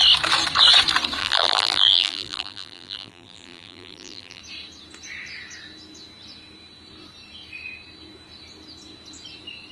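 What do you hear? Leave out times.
Black francolin chicks peeping.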